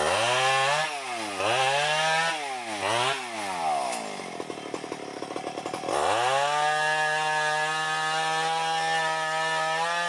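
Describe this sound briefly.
Stihl two-stroke chainsaw revving up and down between idle and full throttle while cutting through teak branches.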